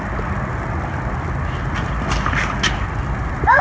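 A toddler's tricycle rolling over a concrete patio: a low, steady rumble with a couple of faint clicks in the second half.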